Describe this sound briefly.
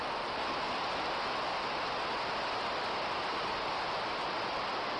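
Steady, loud rush of water pumped in a thin sheet over an artificial standing-wave surf ride, even and unbroken throughout.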